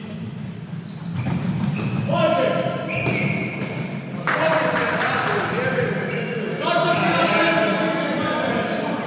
maj, Belgrade - Fudbalska sala (Football hall)
15 June